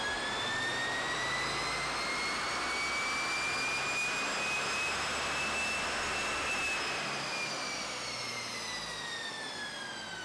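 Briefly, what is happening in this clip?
Toyota GR Yaris's turbocharged three-cylinder engine running on a chassis dyno with its standard exhaust.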